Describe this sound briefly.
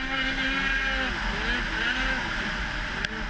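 Ski-Doo snowmobile engine running hard at racing speed, its pitch rising and falling as the throttle is worked, over a steady rush of wind.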